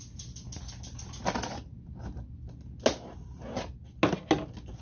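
Knife cutting and scratching along the packing tape of a cardboard box, with a run of sharp clicks and knocks, the loudest just before the end.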